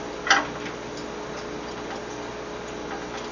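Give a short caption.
A few small, sharp clicks and light taps as fingers work a tiny screw and the micro switch's metal bracket loose inside a gas water heater, ending with a soft bump and a click.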